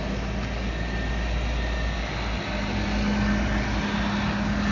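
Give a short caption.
Farm tractors' diesel engines running as a convoy drives past, with horns honking.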